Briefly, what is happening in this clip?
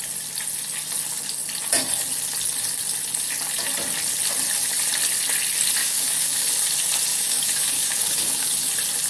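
Tempura-battered morel pieces frying in a small stainless steel saucepan of oil, with a steady sizzle.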